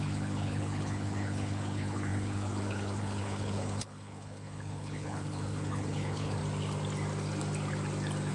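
Aquarium pumps humming steadily, with water trickling under the hum. A single sharp click about three and a half seconds in, after which the sound drops and slowly swells back.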